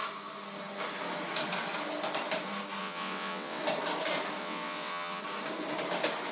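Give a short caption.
Handheld electric mixer running in a metal bowl: its motor hums in stretches, with sharp clatters and knocks of the beaters and tools against the bowl.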